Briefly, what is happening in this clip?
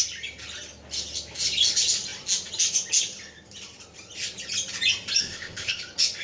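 Caged budgerigars chattering and chirping in quick, overlapping runs of high chirps.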